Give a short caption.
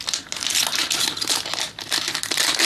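Foil wrapper of a Pokémon TCG booster pack crinkling and tearing as it is handled and opened by hand.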